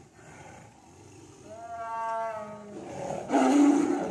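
Tigers fighting: one drawn-out pitched cry about two seconds in, then loud roars from about three and a half seconds.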